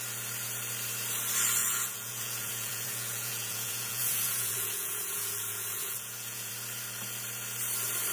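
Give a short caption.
Electric belt grinder running steadily, with short swells of louder sanding noise as a wooden piece is pressed to the belt.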